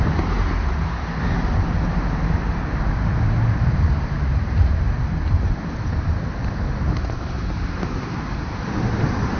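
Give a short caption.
City road traffic.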